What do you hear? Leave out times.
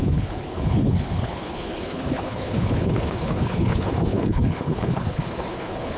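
Subaru Impreza 1.5i-L's 1.5-litre flat-four boxer engine idling, with irregular low buffeting on the microphone over it.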